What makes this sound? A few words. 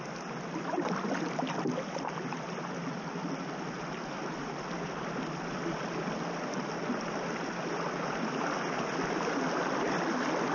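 river water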